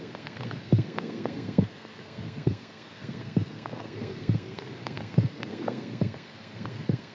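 Heartbeat: slow, steady low thumps a little under once a second. A faint hum rises and falls every few seconds.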